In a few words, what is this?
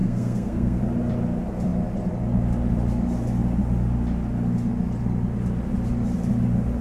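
drone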